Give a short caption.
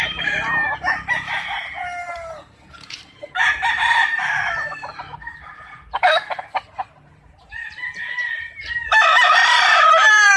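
Gamefowl roosters crowing again and again, with short pauses and some clucking between the crows.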